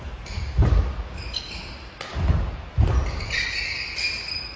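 Badminton doubles rally: rackets striking the shuttlecock with sharp cracks roughly a second apart, with shoes thudding and squeaking on a wooden gym floor. The sounds echo in a large hall.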